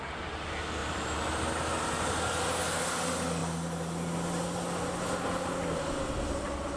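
A fire crew bus, a medium-duty diesel truck, drives past: a steady engine drone with tyre and road noise. It grows louder as it approaches, is loudest as it passes about two and a half seconds in, and eases off as it pulls away.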